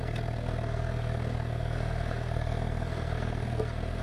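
2017 Suzuki GSX-R 750's inline-four engine running steadily at low speed.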